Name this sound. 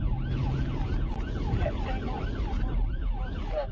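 police siren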